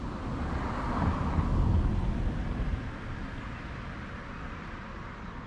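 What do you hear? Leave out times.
Road traffic.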